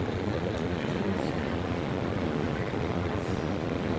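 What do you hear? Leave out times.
City street traffic: a steady wash of cars and other vehicles on a busy road.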